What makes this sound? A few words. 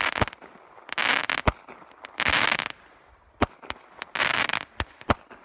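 fireworks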